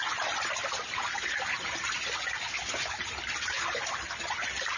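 Water splashing and trickling: a crowd of climbing perch thrashing at the surface of shallow pond water, with many small splashes and drips.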